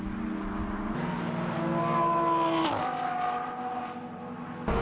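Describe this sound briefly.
Sports cars driving past at speed on a race circuit, among them an Audi R8 with its 5.2-litre V10: engine notes rise and fall as the cars accelerate and go by, with a few abrupt cuts from one pass to the next.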